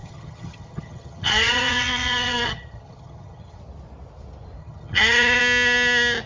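Zwartbles sheep bleating: two long, steady bleats a few seconds apart, each lasting a little over a second, with the end of another bleat trailing off at the start.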